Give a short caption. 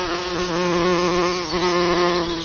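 Bees buzzing.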